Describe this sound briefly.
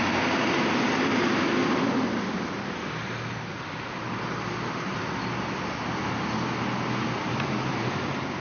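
Heavy diesel trucks, among them a Hino 500 tanker, passing at low speed: engine and tyre noise.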